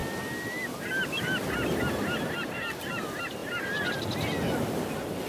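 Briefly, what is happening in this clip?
Birds calling over a steady rushing noise.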